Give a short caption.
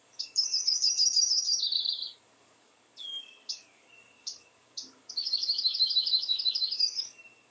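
Recorded songs of several small songbirds heard in turn. High, thin notes come first.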